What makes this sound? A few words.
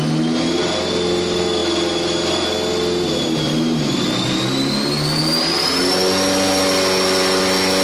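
car engine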